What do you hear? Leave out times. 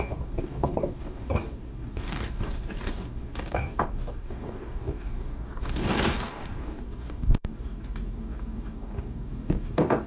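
Plastic bag of frozen tater tots crinkling while the frozen tots drop and clink into small glass mason jars, in scattered light clicks and rustles.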